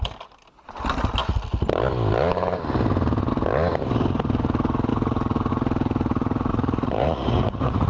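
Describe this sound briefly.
Enduro motorcycle engine: a few short sputters.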